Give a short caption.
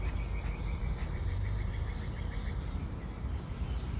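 Squirrel chattering.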